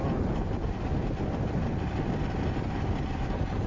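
Steady rush of wind buffeting the microphone, mixed with road and engine noise from riding along at speed in an open vehicle.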